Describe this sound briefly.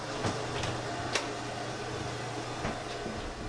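Paper banknotes rustling in the hands.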